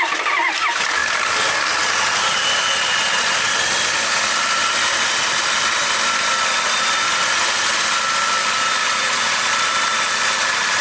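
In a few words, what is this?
diesel engine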